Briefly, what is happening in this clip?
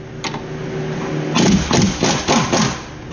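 Impact gun with a 17 mm socket on an extension hammering a rear hub-bearing bolt loose.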